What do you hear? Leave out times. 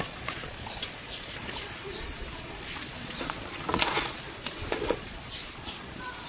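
A steady high insect drone, with scattered sharp knocks and clinks of cookware.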